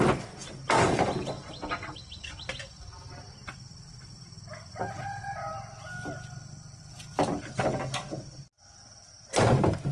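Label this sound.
bamboo knocking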